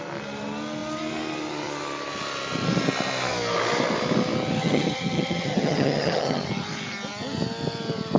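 Align T-Rex 700N nitro RC helicopter in flight, its glow engine whining at high revs with the main rotor chopping. It grows louder as it makes a low pass about halfway through, then fades as it moves away.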